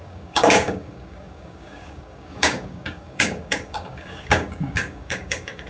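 A single sharp knock, then a run of irregular clicks and taps.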